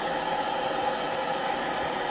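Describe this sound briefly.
Handheld gas blowtorch burning with a steady hiss, its flame heating a dish of brass chips to temper a steel clock click spring.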